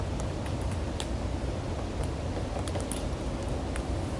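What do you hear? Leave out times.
Scattered short, sharp ticks and taps at an irregular pace.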